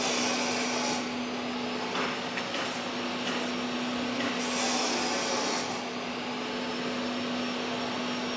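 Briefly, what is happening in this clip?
Clicks and knocks of metal parts as a throttle body is worked free and lifted off the inlet manifold.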